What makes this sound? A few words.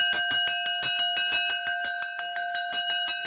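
bell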